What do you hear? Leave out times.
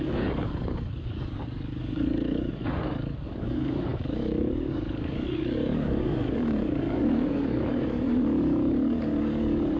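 Single-cylinder four-stroke engine of a KTM EXC 250 F enduro motorcycle running under load, its note rising and falling continuously as the throttle is worked through the ride, with occasional knocks.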